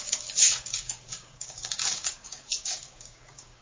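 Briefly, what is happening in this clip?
Trading cards being slid and flicked one over another in the hands.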